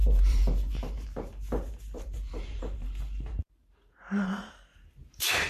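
A man sneezes once, loudly, about five and a half seconds in, with a short voiced intake of breath a second before. Earlier, close-up snuffling and rustling as a dog nuzzles at his face, with low handling rumble, which cuts off abruptly.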